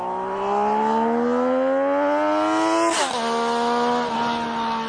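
Motorcycle engine pulling hard, its pitch climbing steadily for about three seconds, then dropping sharply with a brief rush of noise and holding lower as it runs on.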